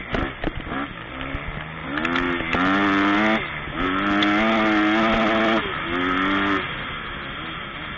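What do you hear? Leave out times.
Honda CRF250 single-cylinder four-stroke motocross bike engine heard on board, revving up and dropping back again and again as the rider works the throttle around the track.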